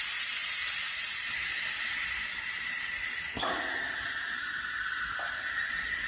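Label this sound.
compressed air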